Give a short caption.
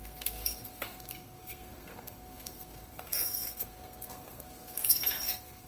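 Scattered small clicks, taps and rustles of a metal quick-action throttle housing and its steel throttle wire being handled and threaded by gloved hands.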